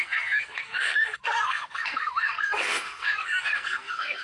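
High-pitched laughing and giggling, wobbling rapidly in pitch, with a short noisy burst about three seconds in.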